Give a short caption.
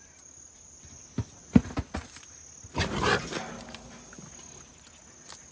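Feral pigs in a trap pen: a few sharp knocks.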